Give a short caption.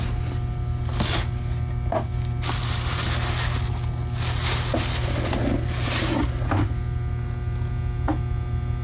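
Cardboard shoe box being opened and the sneakers handled.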